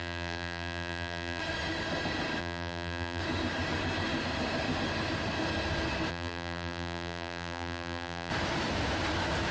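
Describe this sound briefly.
Loaded coal hopper cars rolling past steadily, wheels rumbling and clattering on the rails, with several steady high ringing tones over the rumble.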